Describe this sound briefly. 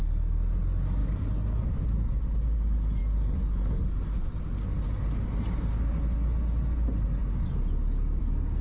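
Steady low rumble of a car driving, heard from inside the cabin: engine and road noise, with a few light clicks and rattles.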